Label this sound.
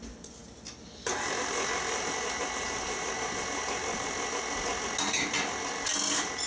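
stand mixer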